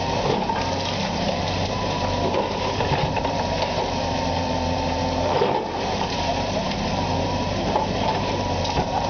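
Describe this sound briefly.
Diesel engine of a high-reach demolition excavator running steadily with a thin hydraulic whine.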